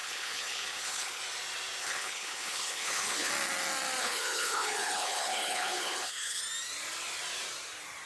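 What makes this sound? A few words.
hammer drill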